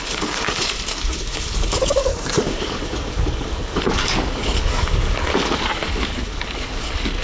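Bicycle rolling fast downhill: steady low rumble of tyres and wind on the microphone, with the bike and its mount rattling and knocking over the uneven road surface, a sharp knock about four seconds in.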